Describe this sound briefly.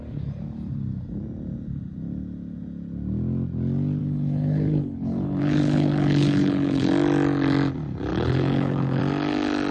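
Kawasaki KFX sport quad with a far-from-stock aftermarket exhaust, revving hard.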